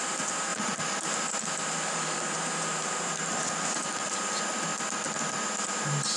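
Computer keyboard typing: irregular short key clicks, some in quick little bursts, as numbers are entered.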